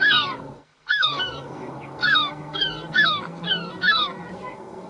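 A crow cawing, about seven short calls that each fall in pitch, over a low steady hum.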